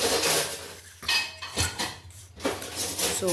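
Dishes and cutlery clattering irregularly as washed kitchenware is handled and put away at a sink.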